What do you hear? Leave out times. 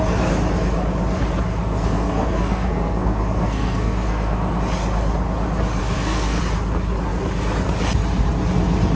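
Passenger boat's engine running steadily under way, a constant low hum, with wind buffeting the microphone.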